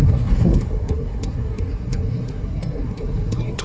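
Car cabin road noise, a steady low rumble, with a regular ticking about two to three times a second from the turn signal as the car nears a right turn. A brief laugh and voice are heard at the start.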